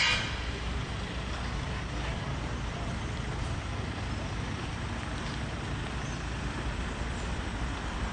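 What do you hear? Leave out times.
Street ambience on foot.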